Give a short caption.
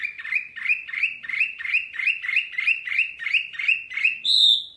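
Caged wambi mini songbird singing continuously, loud and clear: phrase after phrase of rapidly repeated high notes, each phrase on a different pitch, broken by a few short pauses.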